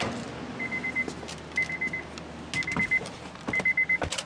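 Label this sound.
car warning chime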